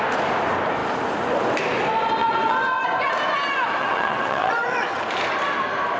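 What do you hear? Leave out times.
Ice hockey rink sound: voices of spectators and players talking and calling out, with repeated thuds and slams of the puck, sticks and bodies against the boards.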